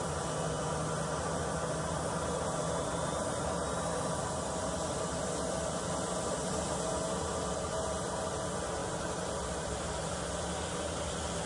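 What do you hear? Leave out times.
Boeing 737 airliner's twin turbofan engines running at taxi power as the jet rolls slowly past: a steady, loud whine and rush of noise with a few held tones, unchanging throughout.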